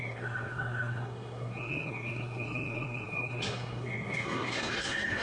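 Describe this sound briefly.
A man whistling a tune, one held note at a time stepping up and down.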